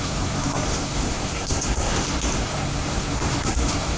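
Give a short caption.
Typing on a computer keyboard: runs of quick keystrokes with short pauses between them.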